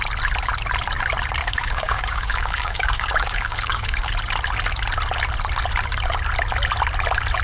Vyžuonos, Lithuania, streamlet and distant traffic
you cannot hide from the traffic lows...